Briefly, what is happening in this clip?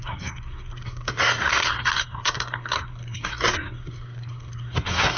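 Small objects being handled on a workbench: scattered sharp clicks and two stretches of rustling, over a low steady hum.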